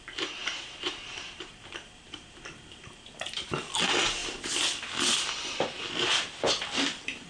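A person biting into a piece of pizza and chewing it with the mouth close to the microphone. Only a few faint clicks at first; the bite comes about halfway in, followed by irregular chewing.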